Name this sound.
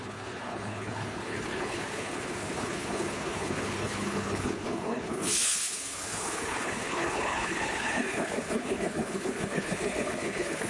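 bus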